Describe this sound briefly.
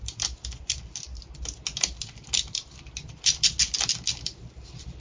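Socket ratchet clicking in quick runs as bolts are backed out, with scattered single clicks and clinks of metal tools and parts being handled.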